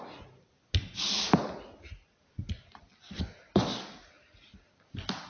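Forearm crutch tips and a high-heeled pump knocking on a bare wooden floor as someone walks on crutches: a series of unevenly spaced knocks and taps, each with a short echo.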